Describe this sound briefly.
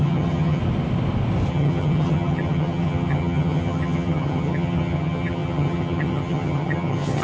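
Inside the cabin of a 2024 Tesla Model 3 pulling away, with steady road and tyre noise.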